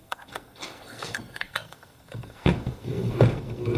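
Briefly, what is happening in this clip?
Scattered metal clicks, clinks and knocks of an L-shaped wrench on a circular saw blade's arbor nut as the blade is fitted to a trimmer head and handled by hand.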